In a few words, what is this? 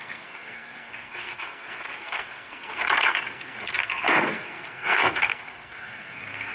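tool case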